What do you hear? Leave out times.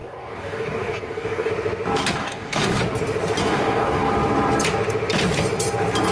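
Metal stamping press running with a steady motor hum and sharp metallic strikes of the die.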